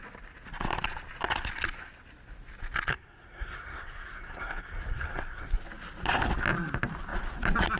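Hamster scratching and knocking against a GoPro camera and rustling in wood-shaving bedding: irregular clicks and scrapes, one group in the first half and another near the end.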